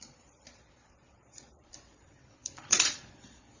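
Scissors cutting yarn: a few faint snips and handling clicks, then one sharp, louder click about three seconds in.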